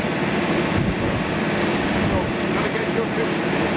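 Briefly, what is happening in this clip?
Boat engine running steadily at speed, with a constant drone, wind on the microphone and the rush of the wake.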